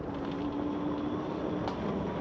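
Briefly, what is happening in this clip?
E-bike ridden along a dirt woodland trail: a steady rush of tyre and wind noise, with a short low tone coming and going several times and three sharp knocks from the bike over the rough ground.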